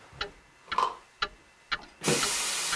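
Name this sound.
clock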